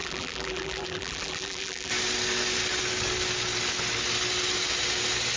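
Smoked chicken sizzling on the open kamado's grate, a steady hiss that grows louder about a second in, with a low steady hum underneath.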